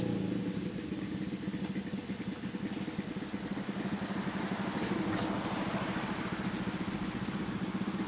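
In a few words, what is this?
motorcycle engine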